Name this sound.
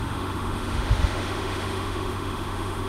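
mechanical hum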